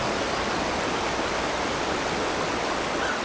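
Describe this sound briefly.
Small mountain trout stream running steadily over rocks, an even rushing water sound.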